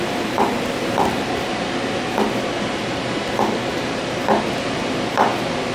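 Combat knife making repeated cuts through quarter-inch leather, a short sharp knock at each cut: six cuts at an uneven pace of roughly one a second.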